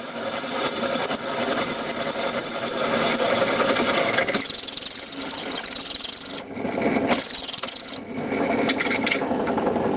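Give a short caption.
Bench drill press running as its twist bit bores through a steel lathe chuck key held in a vise, cutting chips.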